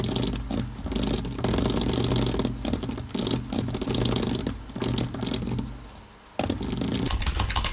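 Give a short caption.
Typing on a computer keyboard: a fast, continuous run of keystrokes.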